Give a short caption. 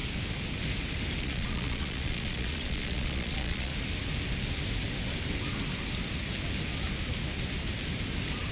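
Steady outdoor ambience: an even hiss over a low rumble.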